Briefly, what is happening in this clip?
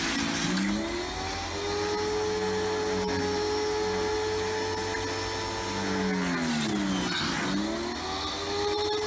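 Titan electric pressure washer running, its water jet hissing against a plastic sun lounger.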